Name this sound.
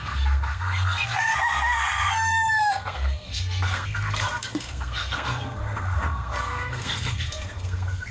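chicken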